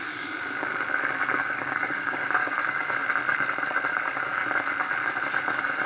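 A hair dryer switches on and runs steadily, a motor whirr with an even high whine over the airflow.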